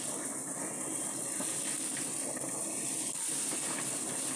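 Pot of sayur asem broth at a rolling boil on a gas stove, bubbling steadily, with one short sharp click about three and a half seconds in.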